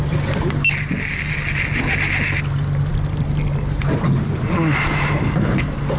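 Baitcasting reel buzzing in bursts of about a second and a half as a freshly hooked kingfish is fought on a light jigging rod, over a steady low hum from the boat.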